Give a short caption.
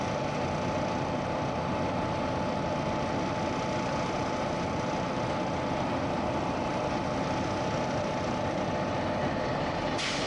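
Class 60 diesel locomotive engines running steadily.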